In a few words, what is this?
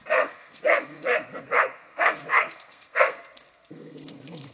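dog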